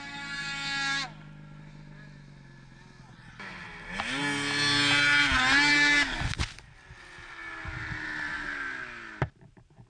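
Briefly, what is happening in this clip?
Two-stroke snowmobile engines revving hard in deep snow. The pitch rises and falls as the throttle is worked.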